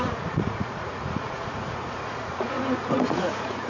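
Honeybees buzzing steadily around an opened hive. Near the end there are a couple of sharp knocks as the hive's cover is set in place and worked with a hive tool.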